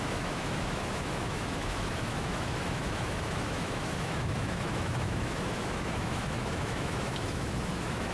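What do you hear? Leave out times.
Torrential rain pouring down steadily in a thunderstorm.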